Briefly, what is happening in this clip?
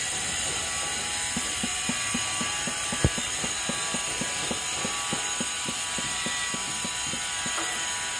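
Hand hammer tapping and chipping at broken tile and mortar rubble: many quick light knocks over a steady hiss.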